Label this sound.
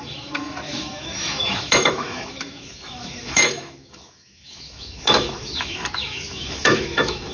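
socket wrench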